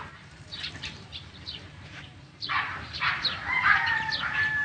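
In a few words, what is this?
rooster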